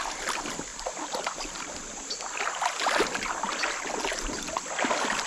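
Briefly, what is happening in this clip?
Water sloshing and splashing with scattered small clicks, over a steady high-pitched hiss.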